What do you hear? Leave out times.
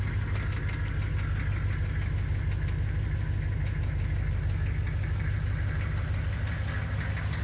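Oldsmobile 5.7-litre (350) diesel V8 idling steadily with an even, rapid clatter.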